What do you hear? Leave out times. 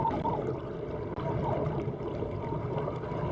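Underwater water noise beside a boat hull, with many short wavering whistle-like tones and several sharp clicks or splashes scattered through it.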